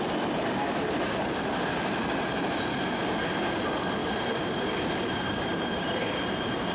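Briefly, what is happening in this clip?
A PATH PA-5 subway train pulls into an underground station.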